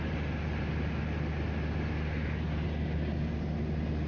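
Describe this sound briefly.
Cessna 152's four-cylinder Lycoming engine and propeller droning steadily in flight, heard loud from inside the cabin.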